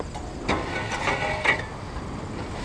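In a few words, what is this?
insects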